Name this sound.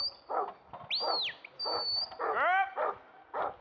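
dog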